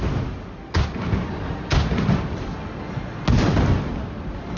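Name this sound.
fireworks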